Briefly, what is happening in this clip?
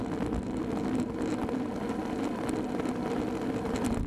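Wind buffeting the microphone and road noise from a road bike riding at speed, over a steady low hum.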